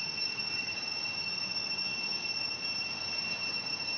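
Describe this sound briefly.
Steady, unbroken high-pitched drone of forest insects: one constant whining tone with a higher one above it, over an even hiss.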